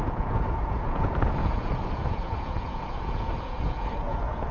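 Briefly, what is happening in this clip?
Wind buffeting the microphone over steady tyre and road rumble as a road bike rolls along at speed, with a faint steady high tone throughout.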